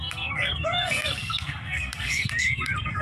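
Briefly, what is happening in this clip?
Several caged white-rumped shamas (murai batu) singing at once in a dense, fast stream of varied whistles, rising and falling glides and harsh chattering notes, with many short sharp clicks among them.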